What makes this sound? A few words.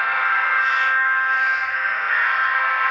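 model train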